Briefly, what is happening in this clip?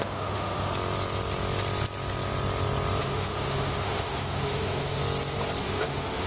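Small engine of a power sprayer running at a steady speed, with the hiss of spray over it, while fungicide and nutrient are sprayed onto rice.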